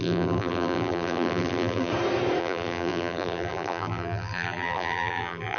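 A rooster crowing, one long call lasting a few seconds, with sharp clicks as the plastic fairing of the motorcycle is handled; the loudest click comes near the end.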